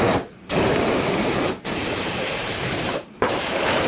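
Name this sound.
impact driver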